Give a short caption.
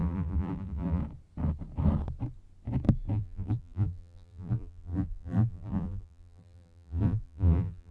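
Fingers rubbing and scratching the foam windscreen of a ZOOM recorder's microphone, a run of close, muffled scrubbing strokes made to stand in for ear-cleaning sounds.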